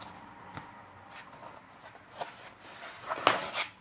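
Sheets of scrapbooking paper and cardstock circles being handled, soft rustling and sliding with a few light clicks, and a louder rustle about three and a half seconds in.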